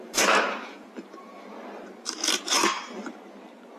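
A .22 Weihrauch HW100 PCP air rifle firing a single shot, a sharp crack about half a second in that fades quickly. About two seconds later there is a quick cluster of metallic clicks as the rifle's side-lever action is cycled.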